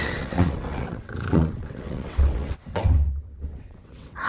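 Upholstered sofa cushions being lifted, shifted and pressed into place: irregular soft thuds and fabric rustling, the heaviest thuds a little past halfway. A short breathy noise follows near the end.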